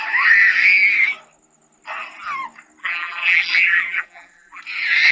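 A toddler crying and screaming in four loud bursts with short breaks between them.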